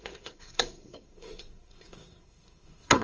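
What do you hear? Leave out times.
Irregular clicks, taps and short rustles of small objects being handled on a wooden table.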